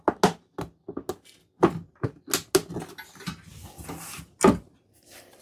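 Black plastic cover of a Vevor 8 kW diesel heater being pressed and snapped into place by hand: a series of irregular clicks and knocks, with a stretch of rustling about three and a half seconds in.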